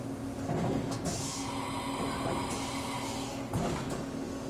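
Hurco BMC-20 CNC vertical machining center doing an automatic tool change: a clunk about a second in, then a hiss for about a second and a half, then another clunk near the end, over the machine's steady hum.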